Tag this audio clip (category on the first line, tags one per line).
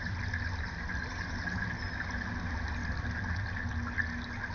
Soundscapes > Nature
natural-soundscape
data-to-sound
raspberry-pi
weather-data
field-recording
soundscape
Dendrophone
modified-soundscape
sound-installation
alice-holt-forest
nature
phenological-recording
artistic-intervention